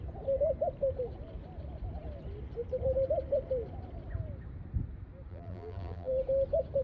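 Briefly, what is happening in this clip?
A dove cooing.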